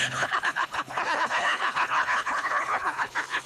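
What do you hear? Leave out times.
A man and a woman laughing hard together, in long runs of rapid laughter that rise and fall in pitch.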